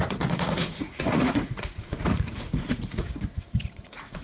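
Metal spoon stirring thick cake batter in a glass bowl: a run of irregular clinks and scrapes against the glass, with one louder knock about a second in.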